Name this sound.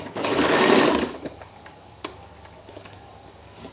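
sewing machine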